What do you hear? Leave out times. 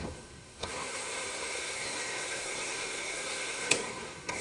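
Small DC gear motor whining steadily as it turns the variable capacitor of a magnetic loop antenna's remote tuner.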